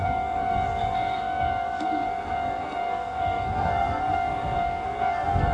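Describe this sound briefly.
Keihan 6000 series electric train rolling around a curve: a steady high-pitched tone held at one pitch over the low, uneven rumble of its wheels on the rails.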